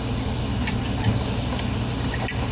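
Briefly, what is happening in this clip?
A handful of sharp metallic clicks as a custom Zippo lighter is handled and its hinged lid flipped open.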